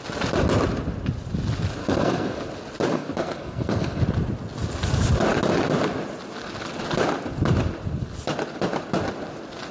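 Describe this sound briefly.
Aerial fireworks bursting: an irregular series of sharp bangs, many in quick clusters, with crackling between the bursts.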